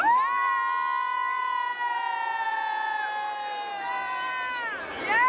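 One long, loud held shout from a voice close to the microphone, sliding up in pitch at the start, holding steady for about four seconds and falling away, then a second shout rising just before the end, with a crowd cheering behind.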